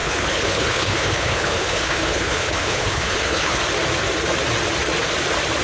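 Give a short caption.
Tubewell water gushing steadily from a large pipe into a concrete tank, with the steady hum of the pump running underneath.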